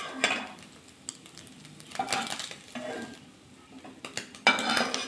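Metal spoon scraping and scooping pieces of scrambled egg off a non-stick wok in several separate strokes, over a light sizzle of hot oil.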